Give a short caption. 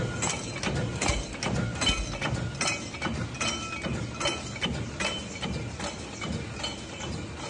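One-die, one-punch hot forging machine stamping red-hot steel blanks into special-shaped fasteners.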